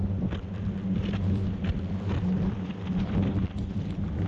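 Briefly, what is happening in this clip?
A swarm of agitated ong vò vẽ hornets buzzing around their nest in a steady low drone, with scattered crackling and rustling as the nest and surrounding leaves are handled.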